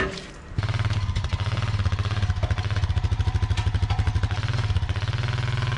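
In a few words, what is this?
ATV engine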